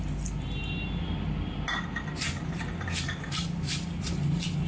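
Pestle pounding dried red chillies and coarse salt in a stone mortar. One sharp knock comes about two seconds in, then a quick run of strokes, about three a second.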